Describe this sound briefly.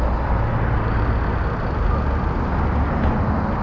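Road traffic noise on a city street, cars going by, over a steady low rumble.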